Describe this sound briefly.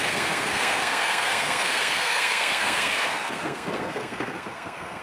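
A passenger train passing through the station at speed without stopping.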